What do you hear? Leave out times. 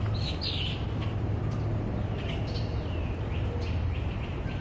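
Songbirds chirping and trilling on and off in woodland.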